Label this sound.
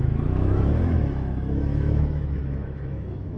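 ATV engine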